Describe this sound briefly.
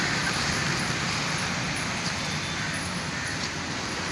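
Steady outdoor background noise with a low rumble, without distinct events.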